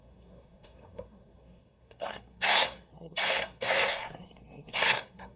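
Compact power ratchet with a socket, run in five short bursts about one and a half seconds in, tightening a bolt on a starter support bracket. Each burst has a high whine.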